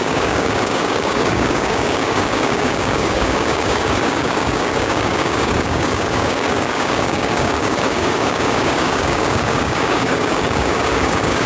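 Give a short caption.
Heavy rain falling steadily on an umbrella held overhead and on the wet paved lane around it, an even hiss with no letup.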